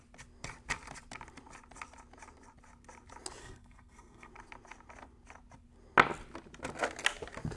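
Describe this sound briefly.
Small scrapes, clicks and rubbing of a plastic Jobe float valve and bulkhead fitting being handled against a white plastic tank-wall sample.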